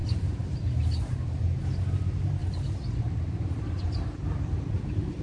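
Low rumbling outdoor background with short high bird chirps scattered through, about one every second.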